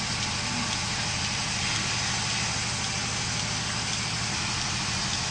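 A portable milking machine's vacuum pump running steadily with a low, even hum.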